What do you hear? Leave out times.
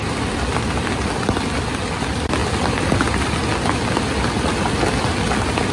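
Steady rain falling on a camp awning overhead, with scattered sharper ticks of single drops.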